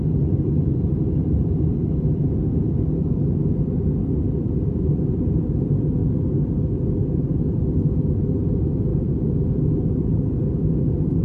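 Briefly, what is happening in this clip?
Airbus A320neo cabin noise in flight: a steady, even low rumble of airflow and engines heard from a passenger seat.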